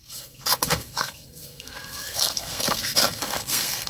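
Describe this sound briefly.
Large curved knife working whole fish on a round wooden chopping block: sharp, irregular knocks of the blade against the wood, with stretches of rasping scraping along the fish between them.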